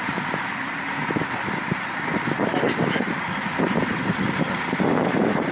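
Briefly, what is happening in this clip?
Engines of heavy construction machinery running steadily, with people talking indistinctly over them in bursts.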